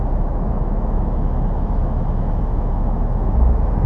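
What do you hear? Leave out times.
A car driving: steady low rumble of road and tyre noise, with a few faint ticks.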